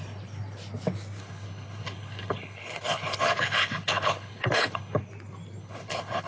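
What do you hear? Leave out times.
A kitchen knife chopping cucumber on a wooden cutting board.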